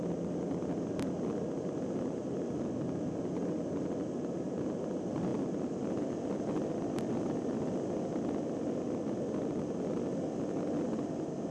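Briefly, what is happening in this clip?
Steady wind rush and propeller drone of a remote-control airplane in flight, heard from a camera on the plane itself. The drone's pitch sags and rises gently a couple of times.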